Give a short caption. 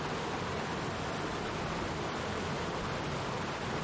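Big, fast river rushing steadily.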